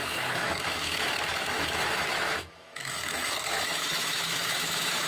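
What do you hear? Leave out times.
Bowl gouge cutting into a spinning locust mortar blank on a wood lathe, hollowing the inside.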